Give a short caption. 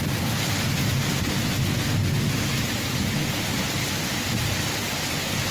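Heavy rain pouring onto a street and hard surfaces, a steady dense hiss.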